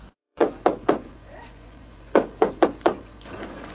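A hand knocking on a weathered wooden door: three quick knocks, then after about a second's pause four more.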